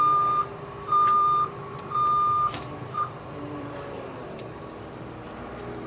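Reversing alarm of a heavy yard vehicle beeping once a second, each beep about half a second long, stopping about two and a half seconds in. The vehicle's engine runs underneath and drops in pitch a second or two later.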